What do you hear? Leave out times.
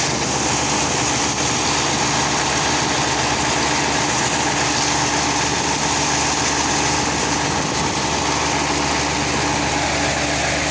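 Large Japanese-made diesel engine running steadily at a constant speed, driving a sand-dredging pump, with the rush of sand-and-water slurry pouring from the discharge pipe.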